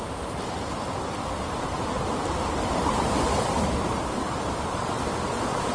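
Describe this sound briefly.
Mountain stream rushing over and around a low concrete weir, a loud steady rush of water.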